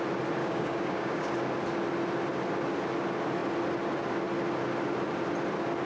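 Cooling-air blowers and power equipment of large Marconi high-frequency (shortwave) broadcast transmitters running: a steady rushing noise with a steady mid-pitched hum.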